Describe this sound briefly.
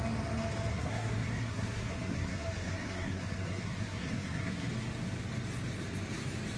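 Freight train led by two GE diesel locomotives, a Ferromex ES44AC and a BNSF ET44C4, sounding its air horn in several blasts as it approaches.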